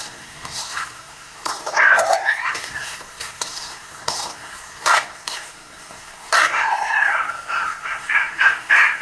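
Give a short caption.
Metal spoon stirring and scraping ivy gourd slices around an aluminium kadai, clicking against the pan over a low sizzle of frying.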